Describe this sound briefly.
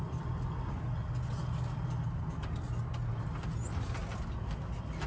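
A 1986 Ford LTL 9000's Caterpillar diesel engine running under way, heard from inside the cab as a steady low drone.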